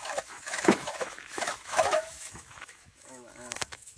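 Hand ice auger pumped up and down in a freshly drilled ice hole, a series of irregular knocks and scrapes as it clears the loose ice from the hole. A brief voice sound comes near the end.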